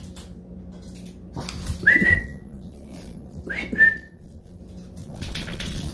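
Dogs at play, with two short high-pitched whines about two seconds apart, each with a quick sharp start and then a held note, among soft scuffling.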